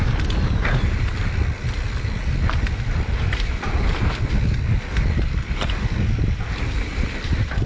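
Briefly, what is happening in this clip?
Wind buffeting the microphone as a mountain bike rides down a dirt trail, with a steady low rumble and scattered clicks and rattles from the bike over rough ground.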